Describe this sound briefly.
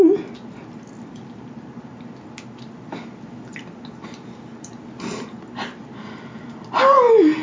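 Close-miked eating of snow crab legs: soft wet mouth clicks and smacks while chewing crab meat.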